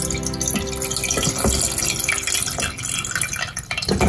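Soy-sauce pickling liquid pouring in a stream from a stainless steel bowl into a plastic colander, splashing and thinning to a trickle and drips. Near the end there is a louder thump as cucumber slices tumble out into the colander.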